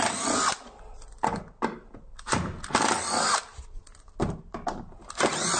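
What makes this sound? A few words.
impact driver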